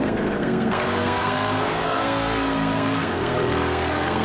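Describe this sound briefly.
Indian V-twin motorcycle engine revved hard again and again, its pitch rising and falling as the rear wheel spins on a stand. The sound jumps abruptly a few times.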